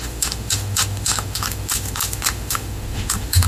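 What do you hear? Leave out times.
Fast light tapping on a small glass shot glass with toothpick gloves.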